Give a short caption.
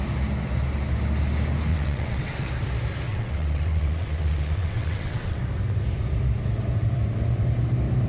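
Car driving through floodwater, heard from inside the cabin: a steady low engine and road rumble with water swishing under the tyres.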